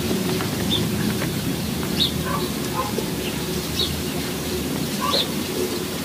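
Small wild birds calling: short, high chirps every second or two.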